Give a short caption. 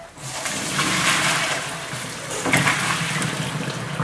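Hot pasta water poured from a pot into a colander in a sink.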